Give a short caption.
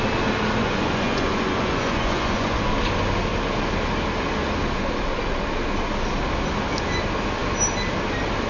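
A KMB double-decker bus's diesel engine and gearbox running while the bus is under way, the engine note rising and falling.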